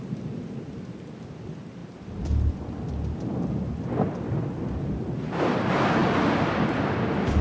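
Thunderstorm: steady rain with thunder rumbling low, one rumble about two and a half seconds in, and the storm growing louder from about five and a half seconds in.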